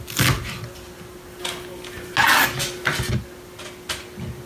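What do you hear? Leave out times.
Chef's knife slicing scallions on a plastic cutting board.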